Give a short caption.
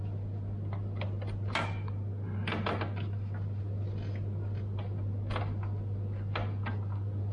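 Irregular clicks and small knocks of a screwdriver turning the heatsink retaining screws down onto the processor in a desktop PC's metal case, over a steady low hum.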